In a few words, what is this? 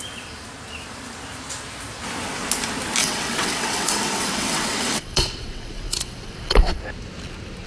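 hand tools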